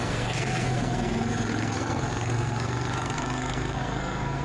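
Motorcycle engine running steadily with a low, even hum.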